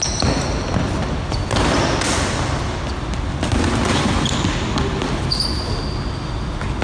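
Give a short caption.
Boxing gloves landing punches in sparring: several separate thuds.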